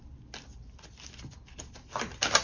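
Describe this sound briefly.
Tarot cards being shuffled by hand.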